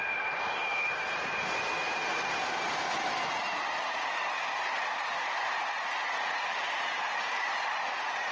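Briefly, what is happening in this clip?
A BB 26000 Sybic electric locomotive and its Corail coaches passing close by at speed.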